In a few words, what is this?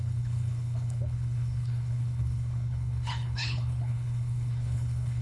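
dog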